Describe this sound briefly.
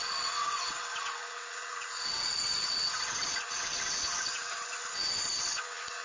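Band saw with a 1/4-inch, 6 TPI blade cutting curves through a 2x4, over a steady high whine.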